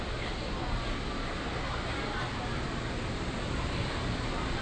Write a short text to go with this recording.
walking in Small alley, Air conditioning, sound, Traffic Sound, Very hot weather